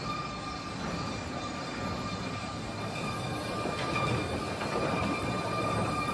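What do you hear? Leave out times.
Sawmill machinery running.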